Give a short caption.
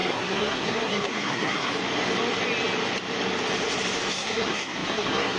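Steady loud rushing noise with a constant low hum throughout, like a running machine or ventilation blower, under the background of a busy shop.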